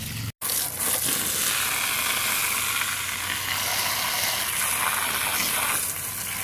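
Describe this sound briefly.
Water jet from a garden hose spraying onto a car's rusty underbody and suspension, splattering off the metal and dripping onto grass.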